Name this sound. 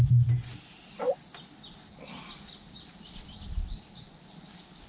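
human hum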